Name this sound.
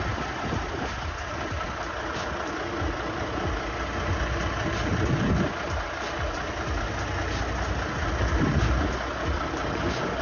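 truck engine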